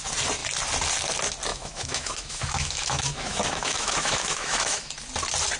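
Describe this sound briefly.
Foil biscuit wrappers and their cardboard box crinkling and rustling as they are handled, in a dense run of sharp crackles.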